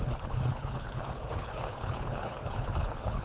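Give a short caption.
Wind buffeting the microphone of an action camera on a moving mountain bike, over the rumble of tyres rolling on a loose dirt and gravel trail and many small knocks and rattles from the hardtail bike.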